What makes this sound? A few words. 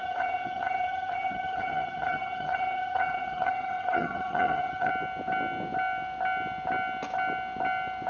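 level crossing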